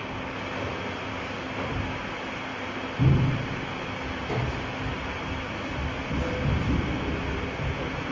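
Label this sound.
background noise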